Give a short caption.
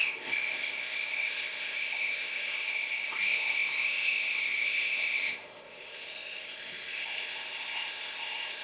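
The small motors of a radio-controlled model crane whine as they work the boom and clamshell bucket.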